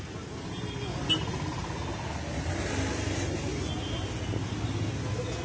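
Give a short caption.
Busy street ambience: a crowd of people talking over steady road traffic, with short car horn toots several times.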